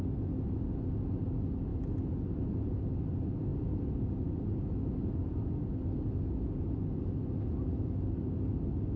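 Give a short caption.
Steady cabin noise of an Airbus A320neo in flight during descent: an even, low rumble of airflow and the CFM LEAP-1A engines, with a faint steady hum over it.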